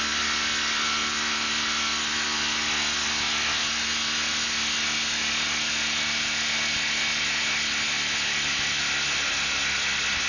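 Milwaukee Fuel cordless impact driver hammering steadily without a break as it backs a 10-inch lag screw out of a wood round in reverse.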